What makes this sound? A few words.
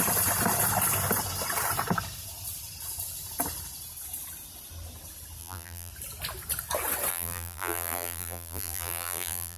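pouring water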